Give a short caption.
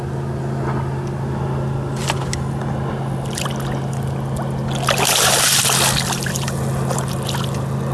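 Boat motor running steadily with a low, even hum.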